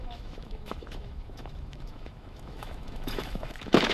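Footsteps on paving among people talking, with a sudden loud thump near the end as two people bump into each other.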